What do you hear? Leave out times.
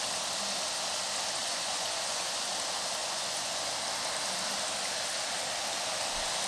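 Drops of gram-flour batter falling through a perforated jhara into hot oil and sizzling steadily as boondi fry.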